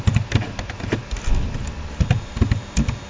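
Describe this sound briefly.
Computer keyboard being typed on: irregular runs of clicking keystrokes.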